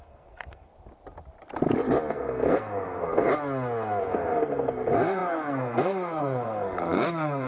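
Two-stroke engine of a 2000 Kawasaki KX80 dirt bike, quiet at first, then coming in loud about one and a half seconds in and revved over and over, its pitch jumping up and dropping back a little more than once a second.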